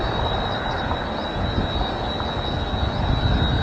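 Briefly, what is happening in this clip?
Distant drone of a C-130H Hercules's four Allison T56 turboprop engines as it climbs away after takeoff: a steady low rumble with a steady high whine over it.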